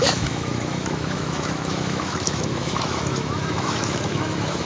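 Floodwater running through a flooded street: a steady rushing wash of water with a few faint splashes.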